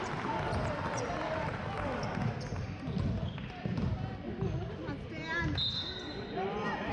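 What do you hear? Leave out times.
A basketball bouncing repeatedly on a hardwood gym floor during play, under steady overlapping talk and calls from players and spectators.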